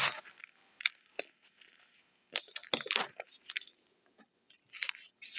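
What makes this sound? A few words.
gym chalk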